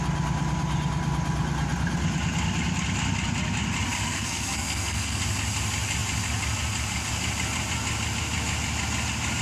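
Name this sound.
diesel locomotive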